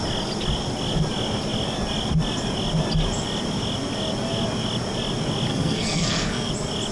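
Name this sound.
cricket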